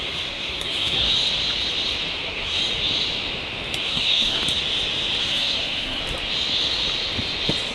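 Loud, high-pitched insect chorus droning in the forest, swelling and fading every second or so. Scattered light clicks and rustles of handling sit under it.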